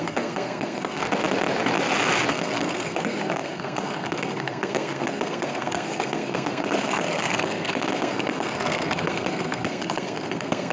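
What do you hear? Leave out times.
Aerial fireworks display.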